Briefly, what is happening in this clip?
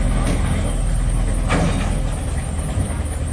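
Engine running steadily with a low rumble.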